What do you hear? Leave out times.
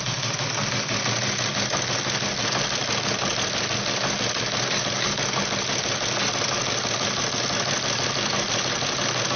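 Teletype Model 15 teleprinter printing received text at full speed.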